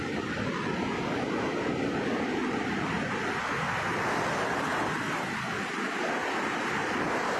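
Sea surf washing in the shallows close to the microphone: a steady rush of water, turning to a brighter hiss of churning foam about three seconds in.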